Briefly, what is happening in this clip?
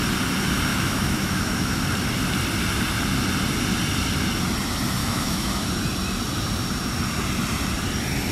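Distant engine drone, steady and low.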